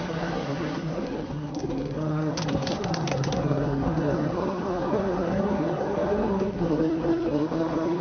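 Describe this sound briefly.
Opel Ascona B rally car's engine heard from inside the cabin at stage pace, revs rising and falling as it is driven through the gears.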